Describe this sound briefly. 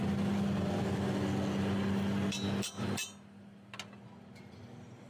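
A machine runs with a steady low hum.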